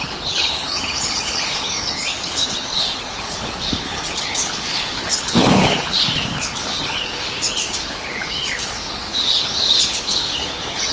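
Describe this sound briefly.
Small birds chirping and singing all through. There are three short, sharp noises.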